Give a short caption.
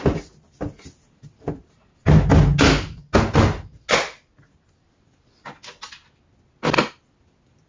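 Plastic rear cover of a top-loading washing machine being pressed and knocked back into place.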